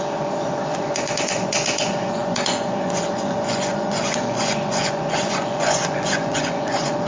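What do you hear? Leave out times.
Metal spoon scraping and pressing blended pineapple and dragon fruit pulp in a strainer to squeeze the juice out.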